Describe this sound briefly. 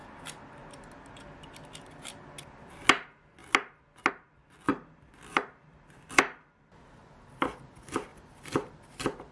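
A kitchen knife chopping food finely on a wooden cutting board.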